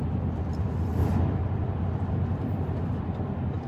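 Road and engine noise inside the cabin of a moving Toyota: a steady low rumble.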